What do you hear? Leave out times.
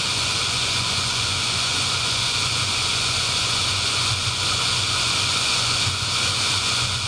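A car driving at steady road speed: continuous tyre and road noise over a low engine hum.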